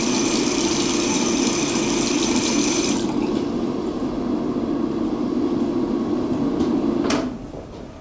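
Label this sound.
water tap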